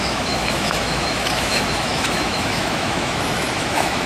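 Small birds chirping in short, repeated high notes over a steady outdoor hiss, with a single sharp click about a second in.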